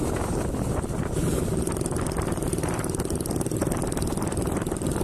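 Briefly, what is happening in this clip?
Royal Enfield Bullet's single-cylinder engine running steadily while riding along at road speed.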